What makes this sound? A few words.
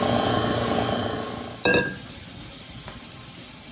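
electric mixer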